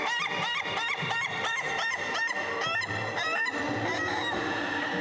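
Ayam ketawa (laughing chicken) rooster crowing its laughing call: a fast run of short rising-and-falling notes, about three a second, that stops about three and a half seconds in.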